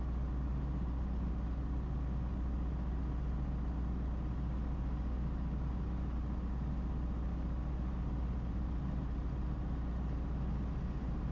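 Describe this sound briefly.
1932 Ford Model B's four-cylinder engine running at a steady cruise, heard from inside the cab with road noise, a strong, even low drone that holds without change.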